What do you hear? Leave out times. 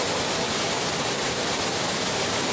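Flood-swollen river torrent rushing over rocks: a loud, steady, unbroken rush of churning water.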